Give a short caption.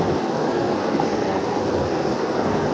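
Steady rushing of a fast-flowing river over shallows.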